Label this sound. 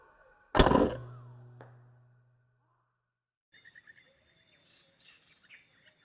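air rifle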